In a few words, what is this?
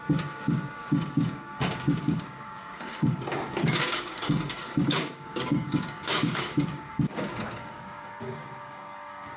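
bouncing balls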